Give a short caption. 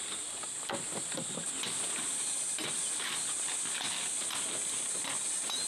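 Steady high-pitched insect drone, with irregular knocks and cracks scattered throughout.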